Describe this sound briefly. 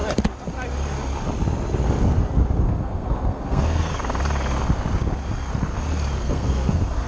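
Trail motorcycle engine running as the bike rides over a rough, grassy track.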